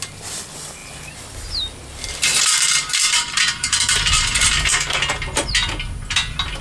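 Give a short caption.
Steel chains clinking and rattling as chain walker tensioners are worked along them on a fence stretcher bar, tensioning woven wire fence.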